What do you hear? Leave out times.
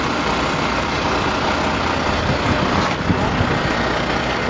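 A vehicle engine idling steadily, with a crowd of people talking over it.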